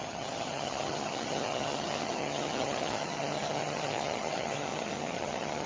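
Steady rush of breaking whitewater from an artificial wave in a wave pool.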